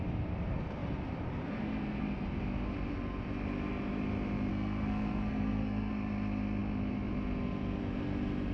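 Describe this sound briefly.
A 125cc motorcycle engine running under way, mixed with steady wind and road noise. The engine note shifts in pitch a few times as the speed changes.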